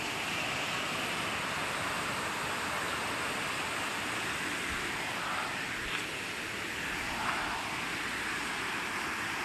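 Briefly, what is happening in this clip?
A steady, even rush of water that grows slowly louder.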